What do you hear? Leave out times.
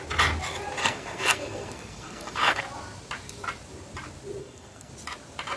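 Double-pointed knitting needles clicking and acrylic yarn rubbing as stitches are knit by hand.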